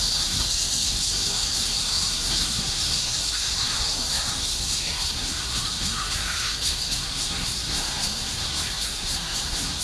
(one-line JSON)
{"title": "延平公園, Taoyuan Dist. - walking in the Park", "date": "2017-07-27 10:05:00", "description": "walking in the Park, Cicada cry, traffic sound", "latitude": "24.98", "longitude": "121.32", "altitude": "103", "timezone": "Asia/Taipei"}